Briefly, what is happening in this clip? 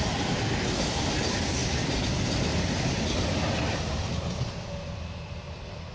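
EG2Tv Ivolga electric multiple-unit trains running past at speed: a steady rush of wheels with clickety-clack over the rail joints.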